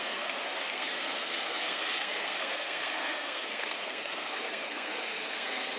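Airbus H145M military helicopter flying low over water, its rotor and turbine engines making a loud, steady rushing noise.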